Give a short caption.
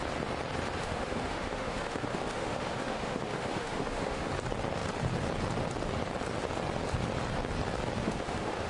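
Heavy rain pouring down steadily onto pavement and foliage: a dense hiss with a fine patter of drops striking hard ground.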